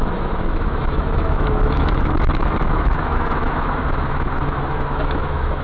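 Steady low rumble of a car's engine and road noise, heard from inside the moving car through a dash camera's microphone.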